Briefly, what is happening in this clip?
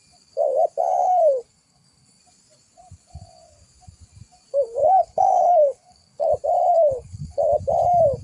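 Spotted dove (tekukur) cooing.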